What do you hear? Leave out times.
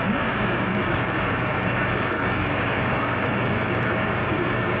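Loud, steady hiss from a computer microphone recording of a room with every sound source switched off, with faint wavering low tones beneath it. The uploader takes it for over-the-air microwave communication.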